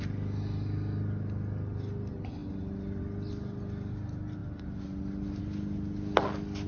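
A steady low engine hum, with one sharp click near the end.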